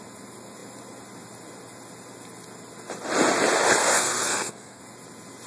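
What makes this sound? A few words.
handling noise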